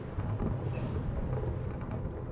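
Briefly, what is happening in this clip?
Steady low rumble of a bicycle being ridden on a road, from wind on the microphone and tyres rolling on the tarmac, with a few sharp clicks and knocks from bumps.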